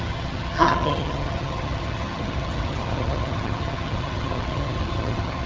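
Steady low background rumble, with a brief voice sound about a second in.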